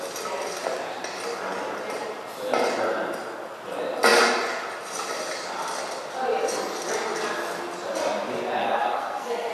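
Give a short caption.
A dog eating from a metal bowl on a concrete floor: scattered clinks and knocks of the bowl as it eats.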